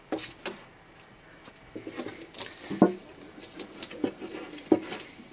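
Light, irregular handling noises: scattered small taps, clicks and rustles, with the sharpest tap about three seconds in and another near the end.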